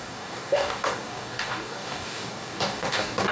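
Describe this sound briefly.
Rustling and scattered light knocks as a sheet of gold faux leather is handled and pressed down by hand onto glued cardboard.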